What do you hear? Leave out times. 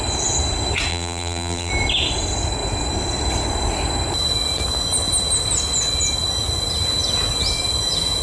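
Field ambience of insects and birds: a steady high-pitched insect drone.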